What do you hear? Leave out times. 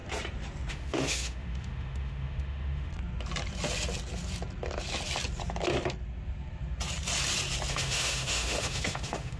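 Thin plastic carrier bag rustling and crinkling as it is opened around plastic takeaway food containers, with a few sharp knocks.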